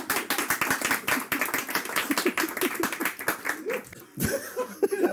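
Rapid, uneven hand claps mixed with men laughing, thinning out about four seconds in.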